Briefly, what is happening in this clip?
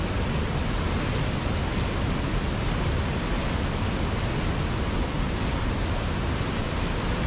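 Waterfall and white-water rapids rushing over boulders, a steady, even rush.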